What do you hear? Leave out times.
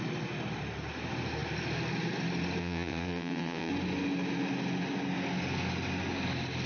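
Sonalika DI 50 RX tractor's diesel engine running steadily under load as it works through a flooded, muddy paddy field.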